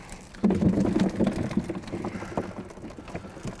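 Water dripping and splattering, with catfish flopping, as a hoop net is rolled to spill its catch into a lug. It comes as many irregular small knocks and splashes, with a louder burst a little over half a second in.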